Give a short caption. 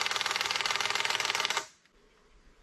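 A handheld power tool, used against the house wall and deck frame, runs with a fast, even hammering rattle.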